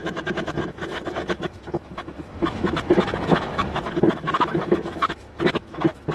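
A hand tool worked in quick, irregular scraping strokes against a wooden workpiece, several strokes a second.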